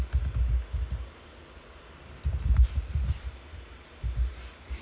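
Typing on a computer keyboard in three short bursts of key clicks, with dull thuds beneath the clicks.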